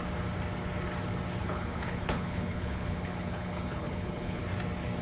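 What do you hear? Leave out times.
Steady low mechanical hum, with a plastic spatula stirring fried rice in a glass bowl.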